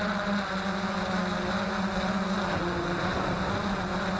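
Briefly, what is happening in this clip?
Freex Skyview quadcopter's electric motors and propellers running in flight, a steady buzzing hum with overtones that waver slightly in pitch, picked up by the camera mounted on the drone.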